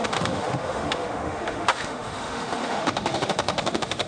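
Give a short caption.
Skateboard wheels rolling on concrete.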